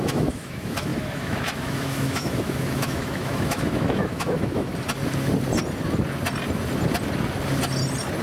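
An engine running, with sharp knocks at uneven intervals, about two a second, over a steady noisy bed, and a low steady tone that comes and goes.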